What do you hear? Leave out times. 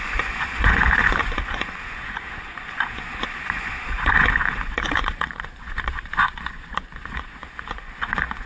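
Mountain bike descending a dirt singletrack: wind rushing over the microphone, tyres rumbling on the dirt and the bike rattling, with frequent sharp knocks over bumps.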